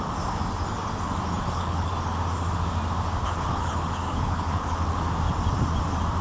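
Steady outdoor background rumble and hiss, with faint, short, high bird chirps scattered through it.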